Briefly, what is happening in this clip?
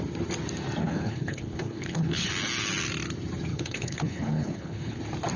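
Fishing reel being cranked under load while a large fish pulls on a bent rod.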